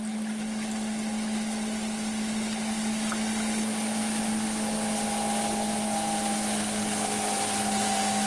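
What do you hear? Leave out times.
Outboard motor on a Bennington pontoon boat running at steady speed as the boat passes.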